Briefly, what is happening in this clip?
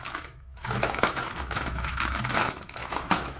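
Plastic snack packet crinkling and crackling as it is snipped open with scissors and pulled apart by hand.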